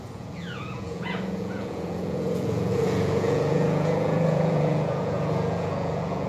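A passing motor vehicle: its low engine hum grows louder to a peak about three and a half to four and a half seconds in, then fades. There are a couple of short high chirps about half a second in.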